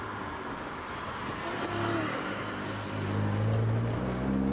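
Car engine running with tyre and road noise, heard from inside the cabin while driving; the engine note grows stronger and rises in pitch near the end as the car accelerates.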